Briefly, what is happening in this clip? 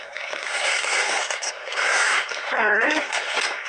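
Clear plastic wrapping crinkling and crackling as hands work it off a rolled diamond-painting canvas.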